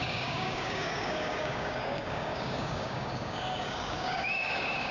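Basketball being dribbled on a hardwood court, with voices echoing through a large gym. Near the end there is a short high squeak.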